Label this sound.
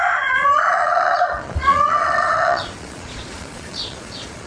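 rooster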